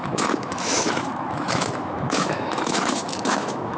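Footsteps crunching on loose gravel, an uneven walking pace of about two steps a second.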